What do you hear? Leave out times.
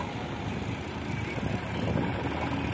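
Eicher tractor's three-cylinder diesel engine running steadily as it pulls a trolley fully loaded with sand.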